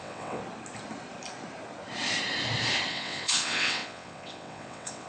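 A person's soft breath lasting about a second, then a sharp mouth click followed by a shorter breath, with a few faint ticks.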